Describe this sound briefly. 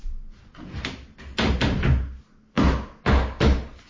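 Irregular wooden knocks and thuds as bed parts are set down and fitted together, a dozen or more.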